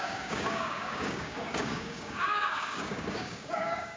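Repeated thuds and knocks of wrestlers' bodies and feet on a wrestling ring's canvas, with people's voices calling out in the hall.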